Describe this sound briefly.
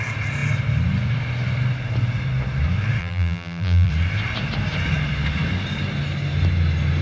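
Engines of several off-road 4x4s running hard on a dirt hill-climb course, their pitch rising and falling as the drivers work the throttle.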